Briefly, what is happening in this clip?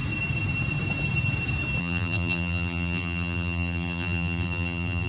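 A steady, high-pitched drone of insects holds unbroken over a constant low rumble.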